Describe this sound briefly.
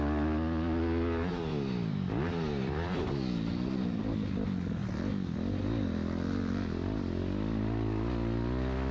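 Thumpstar 190 pit bike's single-cylinder four-stroke engine being ridden hard, revving up and dropping off again and again as the throttle opens and closes and the gears change, with clatter from the bike over the rough ground.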